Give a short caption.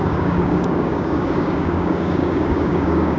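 Diesel-electric freight locomotive engine running with a steady low rumble.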